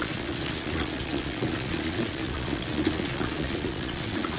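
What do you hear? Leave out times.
Steady rain with water pouring and splashing.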